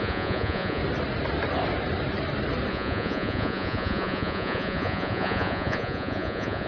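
Steady rushing noise of commercial kitchen ventilation, with a few light clicks and one sharper click about six seconds in.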